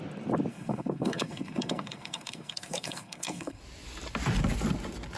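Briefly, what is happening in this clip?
Hard plastic mobility-scooter parts and a screwdriver being handled.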